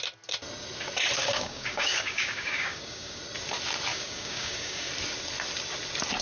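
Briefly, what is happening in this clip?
Chef's knife chopping carrot and other vegetables on a wooden cutting board, with irregular knocks of the blade on the board.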